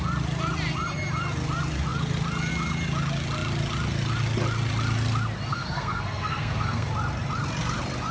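A siren yelping, about four quick rising-and-falling sweeps a second, steady throughout, over the low drone of boat engines.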